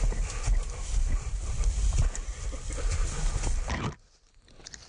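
Footsteps and a crackle of dry leaves, pine straw and brush as hunters drag a freshly killed buck through the undergrowth, under heavy rumble on the microphone. The noise drops off sharply about four seconds in.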